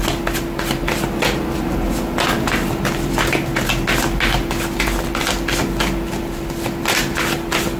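A deck of tarot cards being shuffled by hand: soft, irregular flicks and clicks of cards slipping against each other. A faint steady hum runs underneath.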